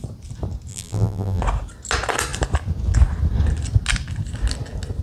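Small parts being handled on a workbench: a run of light clicks and taps, with a louder cluster about two seconds in.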